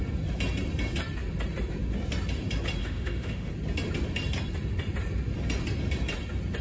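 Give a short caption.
A freight train of empty covered grain hopper cars rolling past: a steady rumble of steel wheels on rail with a regular clicking as the wheels cross the rail joints.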